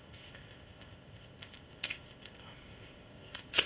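Fingers handling and peeling the backing from a small Velcro sticky-back pad: a few faint clicks and crackles in near quiet, the loudest pair near the end.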